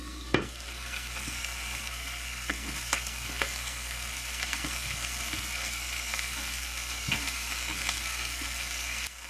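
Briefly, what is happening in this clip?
Shrimp, garlic and tofu noodles sizzling in a nonstick frying pan.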